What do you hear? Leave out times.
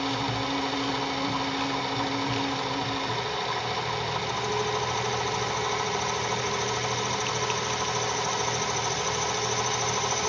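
Metal lathe running with a turning tool cutting across the face of a small metal brake drum, a steady machine hum topped by a high cutting whine.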